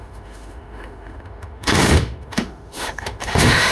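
Two short bursts from a Ryobi 18-volt cordless impact driver briefly turning a riv nut tool, one about two seconds in and one near the end, with a few small clicks between.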